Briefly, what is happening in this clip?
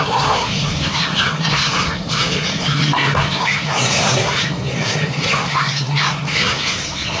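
Water running and splashing.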